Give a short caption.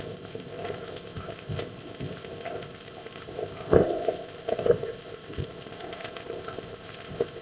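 Muffled underwater water noise recorded while snorkeling: irregular sloshing and gurgling with scattered faint clicks.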